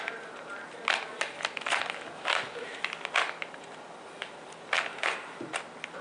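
Plastic layers of a 3x3 Rubik's cube clicking and clacking as they are twisted by hand. The turns come as irregular runs of quick clicks, with a pause of about a second and a half near the middle.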